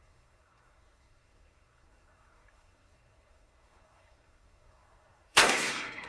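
A single shotgun shot near the end: one sharp blast followed by an echo that fades out over about a second and a half.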